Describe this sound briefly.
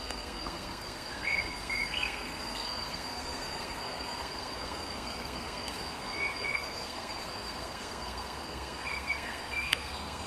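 Forest ambience: a steady, high-pitched insect drone over an even hiss.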